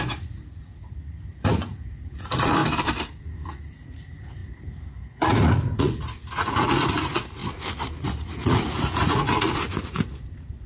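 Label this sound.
shovel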